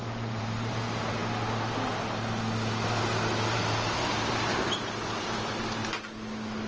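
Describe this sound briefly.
Seaside ambience.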